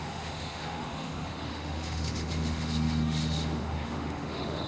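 A low engine hum that swells to its loudest about halfway through and then fades, with a few short bird chirps over it.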